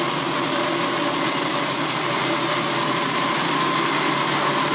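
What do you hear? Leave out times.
Diamond wire saw running steadily as its wire cuts through a stone block under streams of cooling water. It makes a constant loud hiss with a few steady machine tones underneath.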